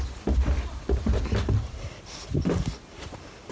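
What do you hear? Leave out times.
Muffled thumps and rubbing from a handheld phone carried while walking barefoot on carpet.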